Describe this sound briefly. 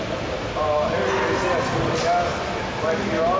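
Many voices chattering in an echoing gymnasium, with a basketball bouncing on the hardwood floor now and then and a few short high squeaks.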